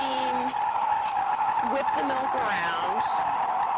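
Espresso machine steam wand steaming milk in a stainless steel pitcher: a steady hiss with a high whine, letting in a little air to foam the milk smooth without large bubbles.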